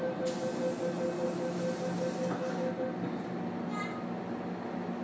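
MTR M-train electric multiple unit heard from inside the car while running: steady rumbling running noise with a pulsing whine for the first few seconds, and a hiss lasting about two and a half seconds starting half a second in.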